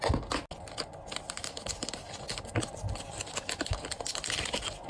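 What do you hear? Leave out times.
Clear plastic bags and sleeves crinkling and rustling as they are handled, with many sharp clicks and taps of small plastic items like pens being set down, scattered irregularly throughout.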